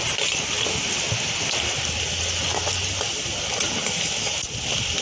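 Katla fish roe fritters in besan batter frying in hot oil in a kadai. The oil makes a steady sizzle with scattered sharp pops and clicks, and a metal spatula knocks on the pan as it turns the fritters.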